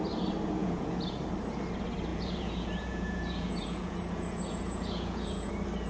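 Outdoor ambience of small birds chirping, with short high calls repeating about once a second over a faint steady low rumble.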